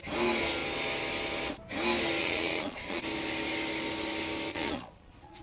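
Bosch Aquatak 125 electric pressure washer's motor and pump humming, with the hiss of snow foam spraying from an MJJC foam lance. It runs in four bursts with brief breaks as the gun's trigger is squeezed and released, and stops about four and a half seconds in.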